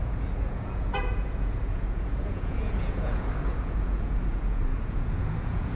Jinzhou St., Zhongshan Dist. - walking in the Street
walking in the Street, Environmental sounds, Traffic Sound, Walking through a variety of different kinds of shops, Binaural recordings, Zoom H4n+ Soundman OKM II